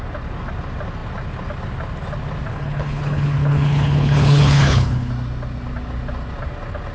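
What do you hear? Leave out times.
Scania S650 V8 truck engine pulling under load, heard inside the cab with road noise, its pitch and level stepping up and down as it picks up speed.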